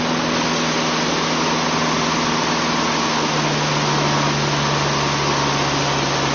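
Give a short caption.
Steady hiss of a light aircraft's intercom audio with the Decathlon's engine and propeller as a low, even drone underneath.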